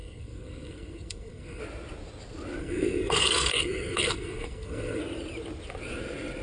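Scraping and rustling close to the microphone from a climber moving up rock, with a click about a second in and two short, loud scrapes about a second apart in the middle.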